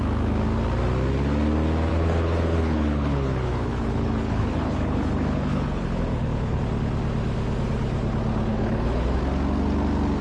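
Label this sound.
engine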